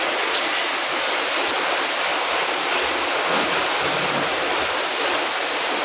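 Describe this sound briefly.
Heavy rain pouring steadily onto garden plants and paving, a dense, even hiss that holds at the same level throughout.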